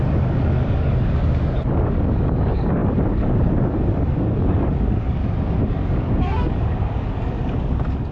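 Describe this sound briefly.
Yamaha R15 motorcycle's single-cylinder four-stroke engine running under the rider, with wind and road noise over the rough, gravelly surface.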